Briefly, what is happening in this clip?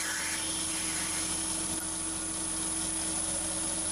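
Chinese mini lathe motor starting up and running steadily with a high whine while a parting tool cuts into spinning brass bar.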